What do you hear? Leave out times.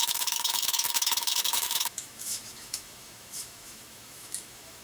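Stone pestle on a stone mortar (cobek and ulekan).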